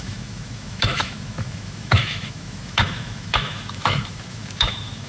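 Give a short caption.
Hammer driving a chisel into a wall.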